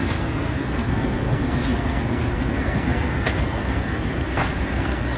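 Steady low rumble of vehicle noise, like an engine running or traffic nearby, with a couple of faint light clicks.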